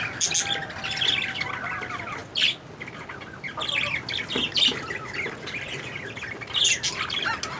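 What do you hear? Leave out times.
Birds chirping in short, repeated high calls throughout, with a few sharp clicks between them.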